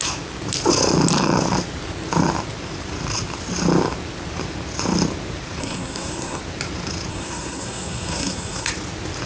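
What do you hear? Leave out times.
Mother cat purring faintly while her newborn kitten nurses.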